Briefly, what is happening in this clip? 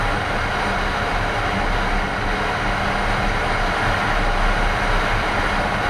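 Snowmobile running steadily at trail speed: a constant engine drone mixed with rushing track and snow noise, holding an even pace with no letting off.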